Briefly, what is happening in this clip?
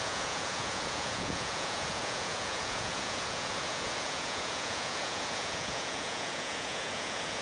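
River water pouring over a low weir and churning in the white water below it: a loud, steady rushing.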